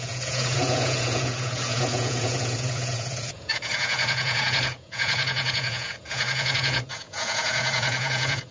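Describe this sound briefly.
Wood lathe spinning a Kaizuka juniper vase blank while a hollowing tool cuts out the inside.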